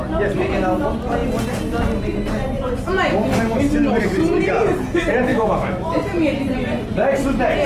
neoscenes: lunch at pizza place